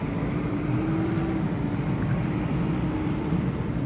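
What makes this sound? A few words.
engine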